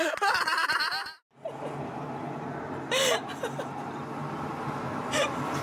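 People laughing hard, with quick rising and falling whoops, cut off abruptly about a second in. This is followed by a steady low hum with one short laugh-like vocal sound a couple of seconds later.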